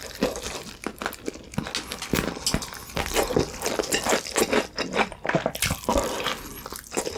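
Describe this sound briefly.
Crunching and chewing of crispy fried chicken: repeated bites into the crunchy breaded crust and chewing of the meat, with many sharp crackles throughout. The chicken is BHC Chipongdang fried chicken.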